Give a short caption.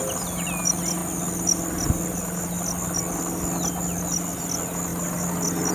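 Insects chirping in a regular, high pulsing rhythm over a steady high-pitched buzz, with a low hum underneath. A few faint, short, downward-sliding bird chirps come through.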